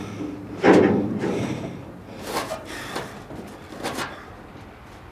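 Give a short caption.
Scrap metal clanking and banging as a person clambers over junk: a string of separate metal knocks.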